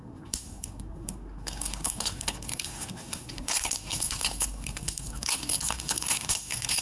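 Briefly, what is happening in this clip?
Plastic wrapping being peeled and crinkled off a plastic toy capsule ball.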